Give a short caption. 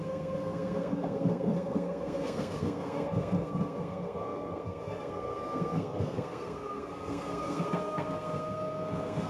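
Siemens/EFACEC 1TB2222 three-phase asynchronous traction motors of a CP 2300 series electric multiple unit under power as the train accelerates.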